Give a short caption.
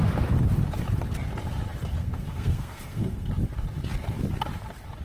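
Skis sliding and scraping over packed, tracked snow during a downhill run, with scattered clicks and clatters.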